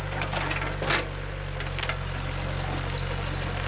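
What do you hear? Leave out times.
Kobelco mini excavator's diesel engine running steadily under digging load, with scattered knocks and scrapes as the steel bucket breaks into stony earth.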